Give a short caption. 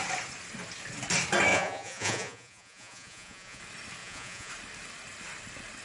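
Potato curry simmering and sizzling in a pan with a steady hiss.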